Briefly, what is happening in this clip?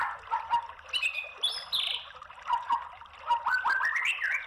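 Male white-rumped shama singing: loud, varied phrases of whistled rising and falling sweeps and quick chattering notes, separated by short pauses.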